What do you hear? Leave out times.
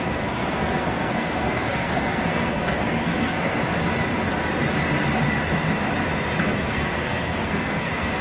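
Freight train of enclosed autorack cars rolling steadily past, the wheels running on the rails in an even, continuous rumble.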